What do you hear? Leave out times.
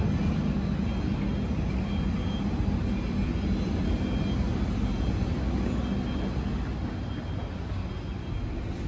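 Steady hum of a C751B MRT train standing at a platform with its doors open, its air-conditioning and onboard equipment running, along with the open station's ambience.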